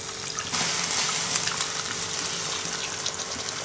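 Water poured into a hot pan of fried chicken and masala, starting about a second in: a steady pouring hiss as 1 to 1.5 cups of water go in for the gravy.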